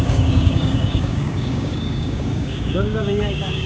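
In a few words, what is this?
motorcycle engine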